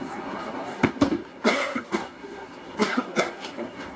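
A person coughing several times in sharp bursts, about a second in, again near two seconds and around three seconds, over a murmur of voices.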